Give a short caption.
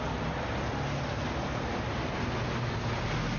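Motor vehicle engine running steadily, a low hum under a broad, even wash of noise.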